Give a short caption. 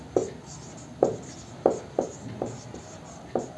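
Marker pen writing on a whiteboard.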